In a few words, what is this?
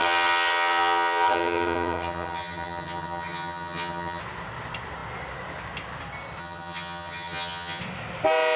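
train horn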